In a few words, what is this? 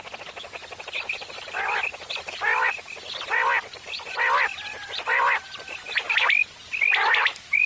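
quail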